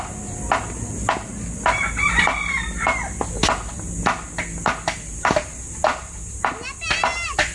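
Bolo (machete) chopping into bamboo with sharp, steady strikes about every half second, cracking the culm to flatten it into wall slats. A rooster crows about two seconds in.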